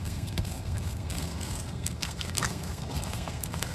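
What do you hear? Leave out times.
Wet Ultracal 30 gypsum plaster being worked by hand for a mold's beauty coat: irregular soft taps, dabs and short scrapes, over a steady low hum.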